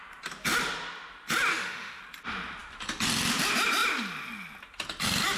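Pneumatic impact wrench working the wheel nuts of a car in about five short bursts, one longer near the middle. Each burst starts abruptly and winds down in pitch.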